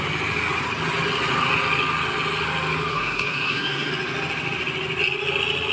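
Loaded diesel truck driving slowly past up close, its engine running with a steady low drone.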